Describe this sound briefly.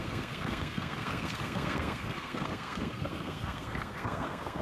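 Wind buffeting the microphone over the running of a small motorbike engine while riding along.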